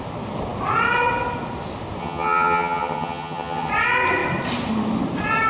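A young child crying in short wails. Four cries come about a second and a half apart, each rising and then falling in pitch.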